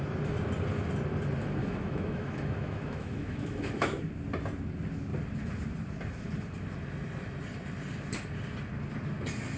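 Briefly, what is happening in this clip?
A VDL Citea 12 m city bus driving between stops, heard from inside: a steady low drivetrain rumble with scattered short knocks and rattles.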